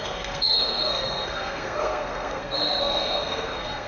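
Wrestlers grappling on a foam wrestling mat: a few sharp knocks, then a loud slap under half a second in. Two high, steady squeals, a short one with the slap and a longer one near the end, sound over background voices echoing in a large hall.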